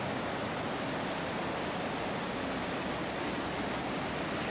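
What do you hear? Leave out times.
Big Thompson River in flood, a steady loud rush of whitewater running high and fast beside the road.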